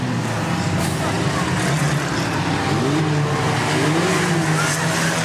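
Race mini trucks' engines running on a speedway oval as the trucks pass close by, engine pitch rising and falling as they rev through the turns.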